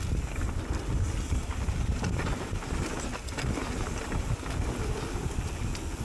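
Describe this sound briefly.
Mountain bike riding down a dirt singletrack: wind rushing over the on-bike camera's microphone and the tyres rumbling on the dirt.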